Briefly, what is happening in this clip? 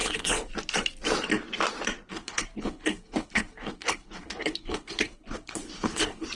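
Close-miked chewing and crunching of spicy braised seafood and bean sprouts: a steady run of wet mouth clicks and crunches.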